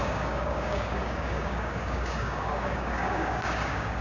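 Ice hockey rink ambience: a steady wash of indistinct voices from players and spectators, with one sharp knock about three and a half seconds in.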